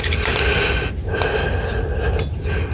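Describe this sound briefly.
Small clicks and scrapes of a screwdriver turning a jet back into a Honda EU2000i carburetor, with the parts being handled in the hand.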